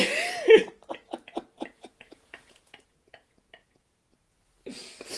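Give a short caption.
Human vocal sounds without words.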